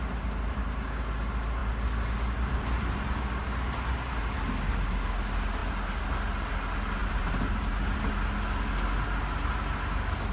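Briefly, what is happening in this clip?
Bus engine and tyres on a snow-covered road, a steady low rumble of driving noise heard from the driver's cab.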